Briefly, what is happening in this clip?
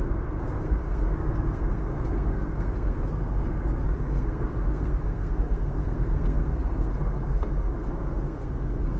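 Honda Fit cruising on an expressway, heard from inside the cabin: a steady low rumble of road, tyre and engine noise.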